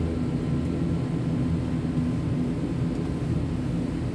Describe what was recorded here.
AMBIENTE INTERIOR AVION ATR 42 RECORRIDO PISTA Y DESPEGUE, GRABACIÓN STEREO X/Y TASCAM DR-40. GRABADO POR JOSE LUIS MANTILLA GOMEZ.